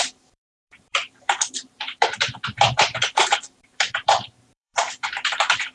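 Computer keyboard typing: irregular runs of quick key clicks, with short pauses between words.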